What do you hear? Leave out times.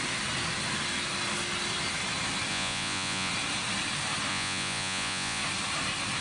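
Xingyi 250 single-phase concrete floor grinder running steadily as its grinding head cuts the laitance off a concrete floor, a constant high hiss and whine.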